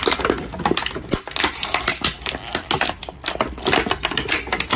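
Thin clear plastic bag crinkling and crackling as hands handle it and work it open, an irregular run of sharp crackles.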